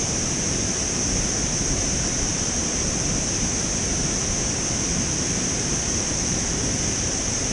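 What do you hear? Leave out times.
Wind buffeting an outdoor camera microphone, a gusty low rumble over a steady rushing noise, with a constant high-pitched hiss.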